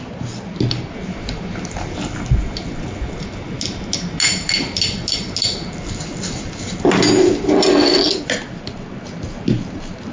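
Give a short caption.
A wooden fork tapping, clicking and scraping against a small electric pot as a thick sauce is mashed and stirred.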